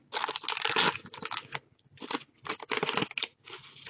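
Waxed paper wrapper of a 1985-86 Topps hockey card pack crinkling in short, irregular bursts as it is unfolded and peeled back from the stack of cards.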